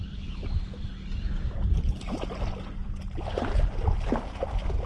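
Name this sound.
fish splashing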